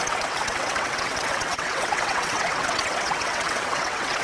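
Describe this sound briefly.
Running river water, a steady, unbroken rush of flowing water.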